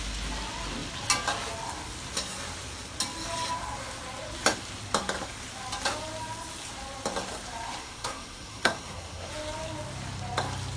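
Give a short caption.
Whole shrimp frying in butter and garlic in a stainless steel wok: a steady sizzle, with a metal spoon clinking and scraping against the pan about a dozen times as the shrimp are stirred.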